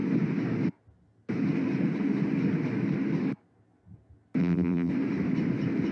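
Three bursts of loud, steady rushing noise, each about two seconds long, that start and cut off abruptly, with short quiet gaps at about a second in and about three and a half seconds in.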